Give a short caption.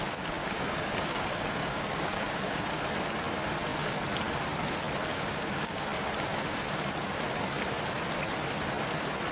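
Steady rain falling on the surface of a pond, an even hiss of drops hitting water with no let-up.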